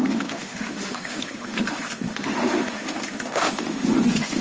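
Seawater trickling and splashing off a bamboo-and-net fish trap being hauled up alongside a boat, with a few short knocks.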